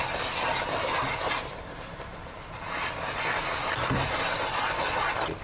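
A metal spoon stirs and scrapes through hot sugar and coconut-milk syrup in a nonstick pan, with a faint sizzle from the bubbling syrup. The syrup is being cooked on low heat to dissolve the last sugar lumps. The stirring eases off briefly around the middle and gives one soft knock against the pan a little later.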